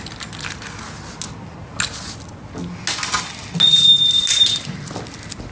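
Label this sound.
metal parts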